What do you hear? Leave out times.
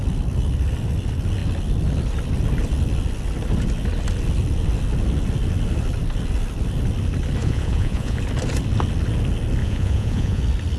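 Mountain bike ridden fast on dirt singletrack: a steady low rumble of tyres on the trail and air buffeting the handlebar-mounted microphone, with scattered clicks and rattles from the bike.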